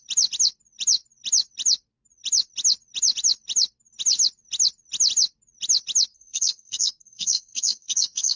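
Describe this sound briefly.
Yellow wagtail contact calls.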